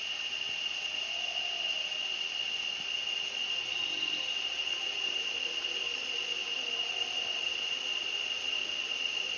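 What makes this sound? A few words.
insects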